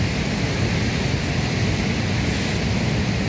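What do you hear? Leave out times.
Steady loud rushing noise outdoors.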